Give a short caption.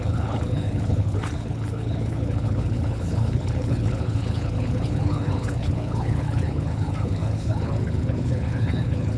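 Portable motor fire pump engine running.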